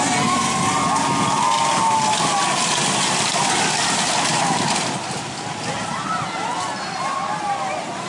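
Riders on a small family roller coaster screaming and whooping as the train runs past, over the rattle of the cars on the track. The noise fades after about five seconds as the train moves on.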